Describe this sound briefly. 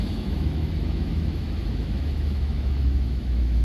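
Low, steady engine and road rumble heard from inside a car's cabin as it moves slowly in traffic on a wet road, swelling now and then, with a few short hisses.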